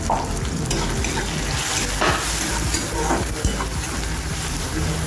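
Onions, tomatoes and ground spices sizzling steadily as they fry in oil in a kadai, while a steel spatula stirs them, scraping and knocking against the pan in irregular strokes.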